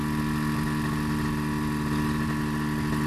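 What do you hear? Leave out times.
Kolb ultralight's pusher engine running at a steady idle, with the propeller turning, during its first engine runs.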